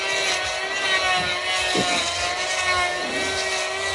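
A steady droning hum of several held tones, with a brief low falling sound about two seconds in.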